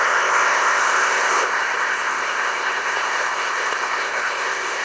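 Steady hiss of radio static from a software-defined receiver on the 2-metre (144–146 MHz) amateur band, with no voice on the tuned frequency.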